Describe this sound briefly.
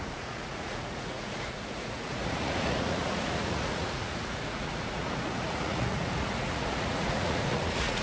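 Pacific Ocean surf breaking on a sandy beach: a steady rushing wash that swells and eases as the waves crash and run up the sand.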